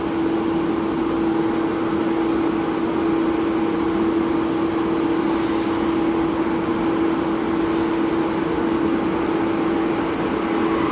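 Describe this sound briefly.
Double-deck regional train pulling out of a station.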